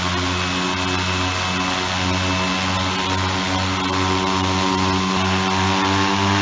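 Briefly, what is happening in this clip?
Pratt & Whitney PT6A-28 turboprop on a Piper Cheyenne II running on the ground with its cowling off, propeller turning.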